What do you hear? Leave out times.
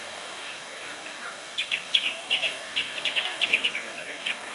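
A bird chattering.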